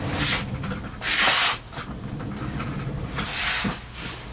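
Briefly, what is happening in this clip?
Handling noises: a few brief rustles and several small knocks and clicks.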